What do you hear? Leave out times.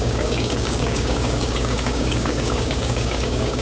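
Biscuit-dough-wrapped Oreos deep-frying in canola oil: a steady bubbling sizzle peppered with small pops.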